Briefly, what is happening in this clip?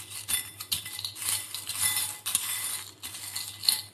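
Yellow slime and small beads squished by hand in a glass bowl.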